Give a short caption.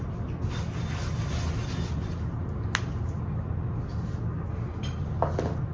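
Hands kneading sticky cheese dough in a glass mixing bowl: soft, repeated rubbing and squishing as dry flour is worked in.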